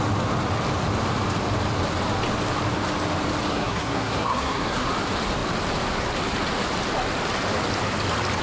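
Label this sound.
fountain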